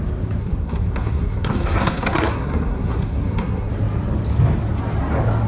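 Loose coins clinking as they are taken from a small purse and counted out onto a cloth cash tray on a shop counter, with light handling rustle that is loudest about one and a half to two and a half seconds in.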